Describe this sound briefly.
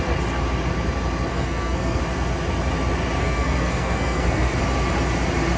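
Pushback tug's engine running steadily under load while pushing an Airbus A321 airliner back, heard from inside the tug's open cab as a constant low rumble with a faint steady high whine above it.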